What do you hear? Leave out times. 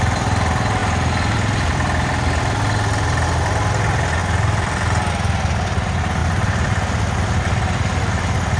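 Small engines of a Sears and a Wheel Horse garden tractor running together, pulling a weight-transfer sled in a double-tree pull. The drone is steady and loud, with no big changes in revs.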